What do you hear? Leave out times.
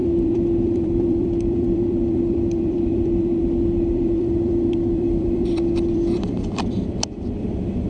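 Inside the cabin of a Boeing 767 taxiing: a steady low rumble from the engines and the airframe rolling along the taxiway.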